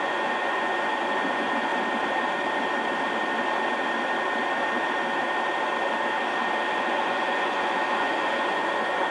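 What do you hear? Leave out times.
Eclipse 500 very light jet's twin Pratt & Whitney PW610F turbofans running steadily as the jet rolls out and taxis, a constant rushing noise with a thin, steady high whine.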